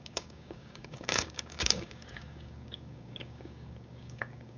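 Biting into a thick handmade Belgian chocolate slab loaded with candy toppings: two sharp crunches as a piece breaks off, about one and a half seconds in, then quiet chewing with faint crunches.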